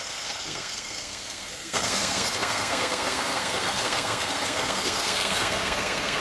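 Pumped water gushing steadily into a wooden tank, a dense rushing splash that comes in suddenly about one and a half seconds in, after a softer steady hiss.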